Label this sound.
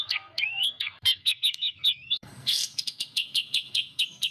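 songbird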